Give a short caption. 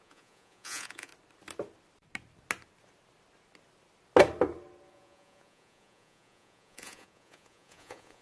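Scattered handling noises of hands fitting the wiring and hoses on a chiller's water pump: short clicks, rustles and small taps.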